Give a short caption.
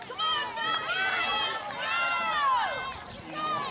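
Several high-pitched voices shouting and calling out across a lacrosse field, overlapping in two bursts.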